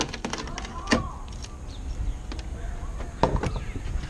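Sharp clicks and knocks of locking pliers and metal parts being worked at a pickup's front bumper opening: a quick cluster in the first second, loudest about a second in, then two more knocks about three and a half seconds in.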